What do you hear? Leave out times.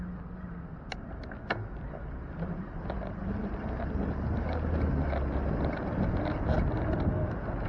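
City street traffic and road rumble heard from a moving bicycle, with car engine and tyre noise that grows louder as it goes.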